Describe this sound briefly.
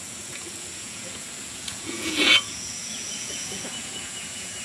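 Insects chirring steadily on a high pitch.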